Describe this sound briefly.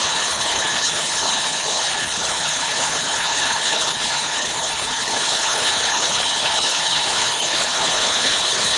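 Pillar drill running steadily, its 32 mm twist drill, ground flat at the tip, cutting a counterbore into a metal plate: a steady machine drone with steady whining tones over it.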